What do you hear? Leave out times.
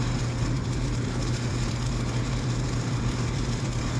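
Electric arc welding: a steady, continuous crackle of the welding arc laying a bead on steel brackets, with a steady low hum underneath.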